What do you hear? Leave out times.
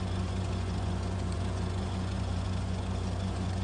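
Steady low hum with a fast, even pulse, mechanical in character, at a low level.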